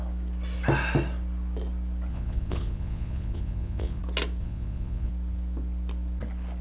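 A few sharp clicks and knocks of glasses and dishes handled on a wooden table, the loudest about half a second in and another about four seconds in, over a steady electrical hum.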